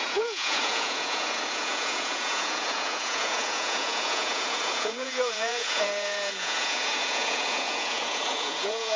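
RoboCut vacuum hair clipper running: its built-in vacuum and clipper make a steady, even airy noise as the cutting head is passed over the hair. Short vocal sounds come from the person using it, once near the start and twice later.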